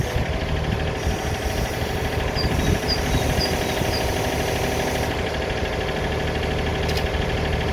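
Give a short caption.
Yanmar B37 mini excavator's diesel engine running steadily under light hydraulic work while its bucket grades gravel.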